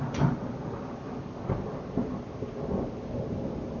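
Close thunder: two sharp cracks right at the start, the second the loudest, then a low rumble with further crackles, over the steady hiss of heavy rain.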